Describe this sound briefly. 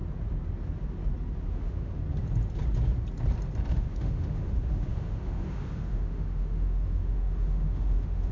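Car heard from inside the cabin while driving at low speed: a steady low rumble of engine and road noise, with a few faint clicks.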